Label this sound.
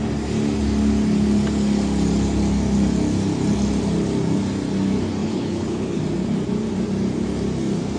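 vehicle engine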